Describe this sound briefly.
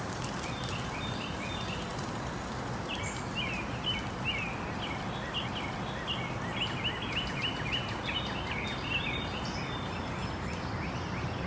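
Outdoor park ambience: small birds chirping and twittering over a steady low background hum.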